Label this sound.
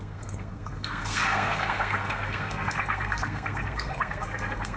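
frying oil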